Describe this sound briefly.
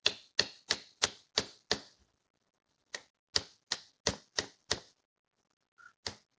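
Light, quick taps of a steel-faced ball-peen hammer driving a pin into a 1953 Allis-Chalmers B hydraulic pump.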